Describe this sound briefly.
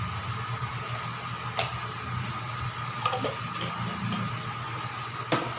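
Kitchen tap water running into a stainless steel sink, with plastic and dish knocks and clinks as dishes are handled.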